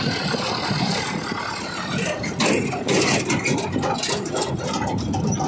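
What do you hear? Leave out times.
Sonalika DI-750 III RX tractor's diesel engine running as it pulls a steel tipping trailer across sandy ground, with a few sharp knocks and rattles along the way.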